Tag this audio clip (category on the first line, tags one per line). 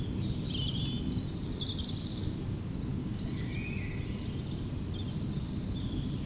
Soundscapes > Nature
data-to-sound
Dendrophone
modified-soundscape
raspberry-pi
soundscape